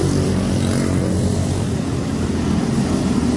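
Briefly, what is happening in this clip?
A pack of quarter midget race cars with single-cylinder Briggs & Stratton Animal engines racing on a dirt oval. The engines run steadily and overlap, their pitch rising and falling a little as the cars go through the turns.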